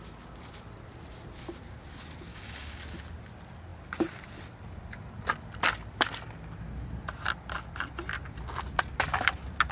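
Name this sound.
knocking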